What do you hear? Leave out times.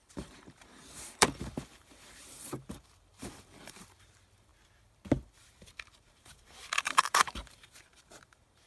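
A folding Jackery SolarSaga 60 solar panel being handled as it is folded, turned over and stood on its kickstand legs: scattered clicks and knocks.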